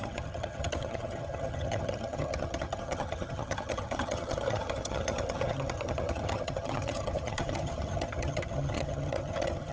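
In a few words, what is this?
meat grinder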